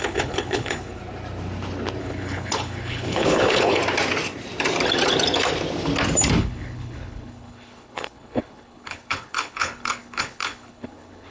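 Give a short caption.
Ceiling fan running with a low steady hum, over runs of rapid clicking and rustling, with a sharp thump.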